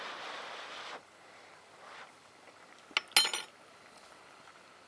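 A breath blown over a spoonful of hot jerk sauce for about a second and a half, then a metal spoon clinks twice against cookware.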